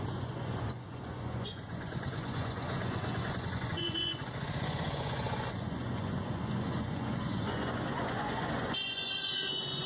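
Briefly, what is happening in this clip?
Street traffic with vehicles passing and horns sounding.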